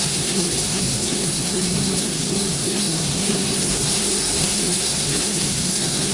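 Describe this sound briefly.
Kitchen range hood extractor fan running steadily: an even airy hiss with a constant motor hum.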